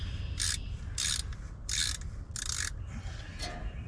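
Hand socket ratchet clicking in four quick strokes, about two-thirds of a second apart, as it backs a freshly broken-loose spark plug out of an old GMC V6 engine.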